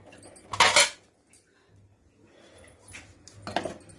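Steel cooking pots and utensils knocking and clattering: a loud knock at the start and another about a second in, then a run of rapid clinks near the end, over a faint low steady hum.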